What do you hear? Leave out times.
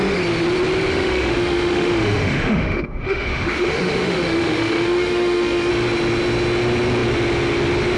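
Syma quadcopter's electric motors and propellers whining, heard close up from the drone's onboard camera. The pitch wavers and dips as the throttle changes.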